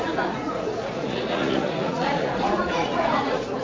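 Many people chatting at once in a hall, a steady murmur of overlapping voices from a seated audience.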